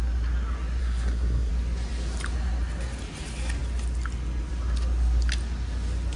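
A steady low rumble, with a few faint light clicks in the middle.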